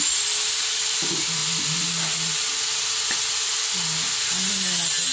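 Loud steady hiss with a thin high whistle held through it; it comes on suddenly just before and grows a little louder near the end.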